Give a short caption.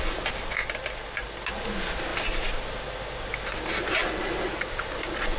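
Light, irregular clicks and taps of a plastic model kit fuselage being handled and set down on a cutting mat.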